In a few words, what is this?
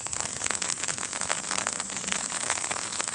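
rain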